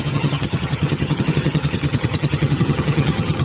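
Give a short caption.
Small boat engine running steadily, with a rapid even firing pulse.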